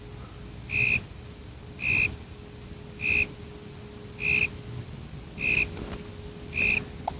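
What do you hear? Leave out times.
Cricket calling, tentatively identified as a Warilla imposter (Eurygryllodes warrilla).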